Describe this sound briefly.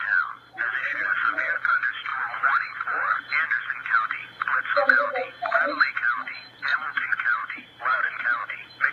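Emergency Alert System broadcast voice reading a severe thunderstorm warning, heard through a small speaker with a thin, narrow sound over a steady low hum.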